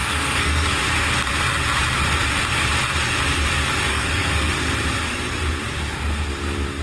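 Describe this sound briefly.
Arctic Cat M1100 Turbo snowmobile engine running under throttle while riding over snow.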